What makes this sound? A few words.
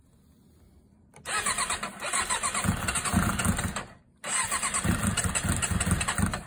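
motorcycle engine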